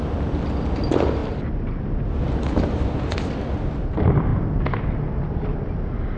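A parkour athlete's feet and hands hitting walls and landing on the ground: about five sharp thuds, the heaviest a little past halfway, over a steady low background rumble.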